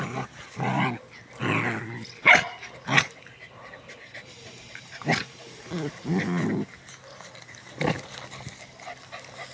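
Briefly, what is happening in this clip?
Mixed-breed dogs play-fighting, growling in short bouts.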